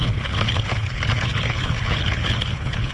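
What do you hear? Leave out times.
Loud, steady rush of freefall wind buffeting a skydiver's camera microphone.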